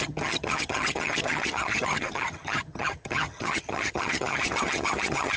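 A small dog's paws digging and scratching at the fabric seat of a folding camping chair: a fast, unbroken run of scratching strokes.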